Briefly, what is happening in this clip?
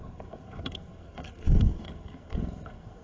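Songbirds at a window feeder: irregular heavy thumps and sharp clicks as birds land on the feeder and peck at seed, with a few faint high chirps.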